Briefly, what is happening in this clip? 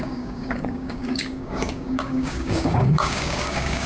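A toddler chewing and biting a slice of whole-grain bread, with irregular small mouth clicks and smacks.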